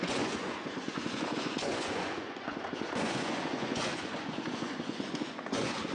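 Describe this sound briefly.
Fireworks show.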